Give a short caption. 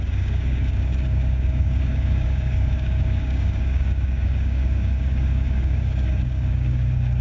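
Motorcycle engine heard from an onboard camera at track speed, running hard with its pitch rising and falling several times, over steady wind noise.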